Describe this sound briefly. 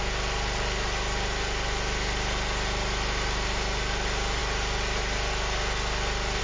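Mini tracked skid steer's engine idling steadily while the machine stands still.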